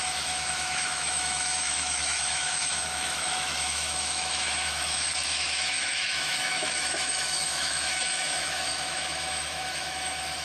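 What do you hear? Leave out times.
Slow-moving freight train led by an EMD diesel locomotive, its wheels squealing steadily in a high pitch that wavers slightly, over the low hum of the engine, with a few clanks.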